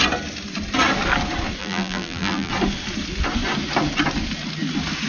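Metal spatula scraping and clicking against a wire-mesh grill grate in a string of irregular strokes as it is worked under marinated fish fillets. Under it runs a faint steady sizzle of the fish cooking over charcoal.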